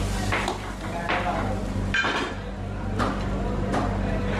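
Metal ladle clanking and scraping in a steel wok as stir-fried food is scooped out onto a plate: several sharp knocks over a steady low hum.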